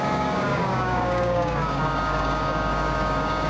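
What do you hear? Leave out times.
An engine running with a steady hum.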